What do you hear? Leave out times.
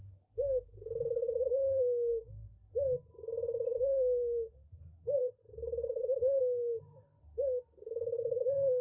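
Albino Barbary dove (white puter) cooing over and over.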